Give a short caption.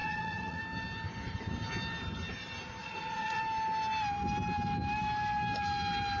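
Multiplex Funjet electric pusher RC jet in flight: its HXT 2845 2700kv brushless motor and APC 5x5 propeller give a high-pitched whine.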